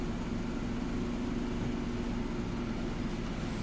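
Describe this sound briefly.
Inside the upper deck of a Scania N230UD double-decker bus: the five-cylinder diesel engine and drivetrain make a steady drone.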